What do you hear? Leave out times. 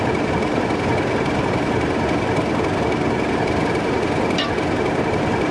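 Locomotives at close range: a steam locomotive stands with steam hissing steadily, mixed with a diesel shunter's engine running. A thin, steady high tone runs through it.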